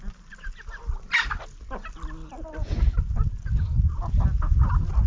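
Chickens clucking, several birds calling over one another, with one sharp squawk about a second in. A low rumble starts about halfway through and becomes the loudest sound.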